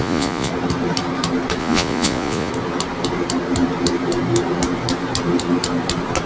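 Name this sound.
funnel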